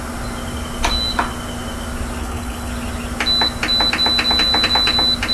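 Instant Pot electric pressure cooker's control-panel buttons being pressed, each press a soft click with a short high beep: one press about a second in, then a quick run of about fifteen presses, about four a second, as the cooking time is set.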